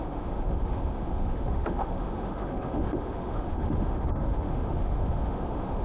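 Steady low rush of wind on the microphone and small waves lapping around a kayak on choppy sea, with a few faint short ticks.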